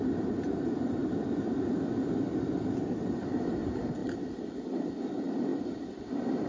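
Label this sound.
gas burner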